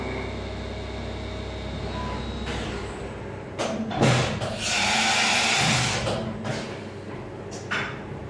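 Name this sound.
CNC mill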